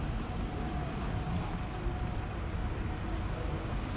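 Steady city street ambience in the rain: low traffic rumble under an even wet hiss, with no single event standing out.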